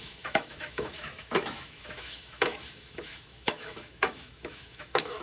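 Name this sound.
stirring pan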